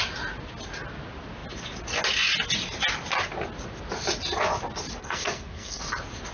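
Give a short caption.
Paper being worked by hand for collage: irregular crisp snips and rustles.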